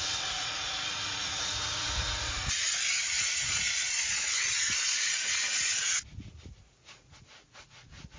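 A cordless drill spins a brush attachment against a soapy carpet floor mat, then a steam cleaner hisses loudly as it blasts a car's center console, then a hand brush scrubs foamy cleaner on a leather armrest in quick strokes, about four a second. The steam hiss is the loudest part, and each change comes abruptly.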